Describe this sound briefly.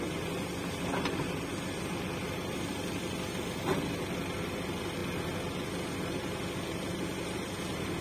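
Diesel engine of a backhoe loader running steadily while it digs, with a few brief knocks.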